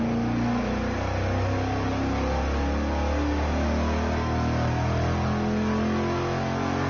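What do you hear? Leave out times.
Big-block Chevy 454 V8 with a hydraulic roller camshaft running loud at wide-open throttle on an engine dyno, pulling up through the rev range from about 3,000 to 6,000 rpm.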